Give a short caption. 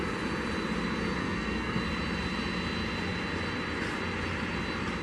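Boeing 747-400 freighter's four jet engines running at taxi power.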